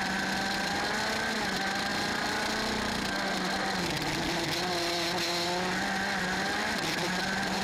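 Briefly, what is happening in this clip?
125cc two-stroke kart engine driven hard, recorded onboard: its revs climb steadily.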